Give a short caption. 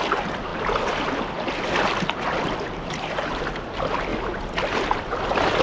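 Feet wading through shallow reef water.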